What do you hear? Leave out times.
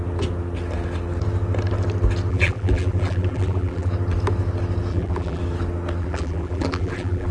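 Close-miked eating sounds of nasi lemak eaten by hand: fingers pressing and gathering rice on a banana leaf, and mouth chewing. Soft scattered clicks sit over a steady low hum.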